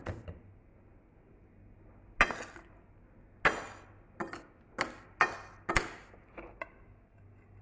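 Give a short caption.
Metal spoon clinking against a glass mixing bowl while stirring pancake batter: scattered sharp clinks.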